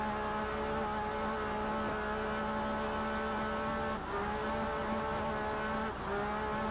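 UTV race car engine running at steady high revs, heard from inside the cab along with tyre and wind noise. The engine note dips briefly twice in the second half, then picks back up.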